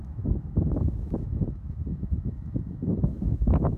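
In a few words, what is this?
wind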